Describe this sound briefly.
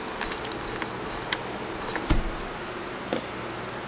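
Scattered small wet clicks and squishes as boiled soapnut berries and their soapy liquid are tipped into a cheesecloth-lined strainer.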